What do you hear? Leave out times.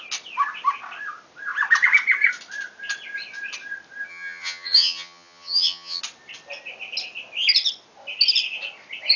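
White-rumped shama singing: a varied, loud run of whistled phrases with rising and falling notes, rapid trills and sharp clicks between them.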